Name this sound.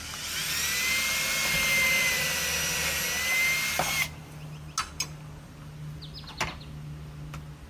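cordless drill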